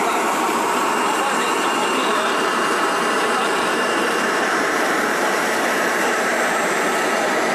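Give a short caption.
Handkerchief tissue paper machine line running: a loud, steady mechanical clatter of its rollers and folding units.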